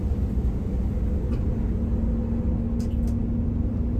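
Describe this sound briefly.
Heavy engine rumbling steadily at low speed.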